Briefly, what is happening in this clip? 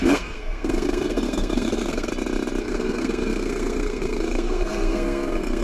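A 1985 Honda ATC250R three-wheeler's two-stroke single-cylinder engine running hard under the rider on sand, its pitch climbing and falling with the throttle.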